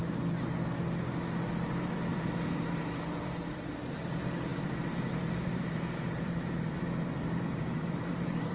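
Engine of a large tracked telehandler running steadily at a constant speed, with no revving.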